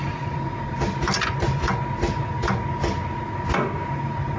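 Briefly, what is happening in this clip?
AVYAC NC18 CNC tool grinder running through its automatic end mill loading cycle: a steady machine whine under a series of sharp mechanical clicks and clunks from the loader and clamping.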